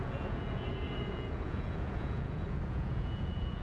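Steady low engine rumble of roadside traffic, with a constant low hum.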